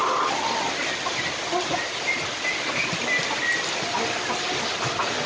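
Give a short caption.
Young Gilan chickens calling and clucking.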